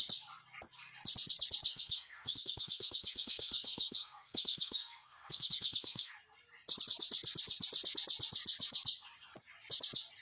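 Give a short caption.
Male Van Hasselt's sunbird (kolibri ninja) singing.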